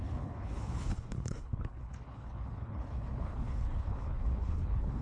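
Steady low rumble of wind buffeting the microphone, with a handful of sharp clicks about one to one and a half seconds in from a spinning reel being handled.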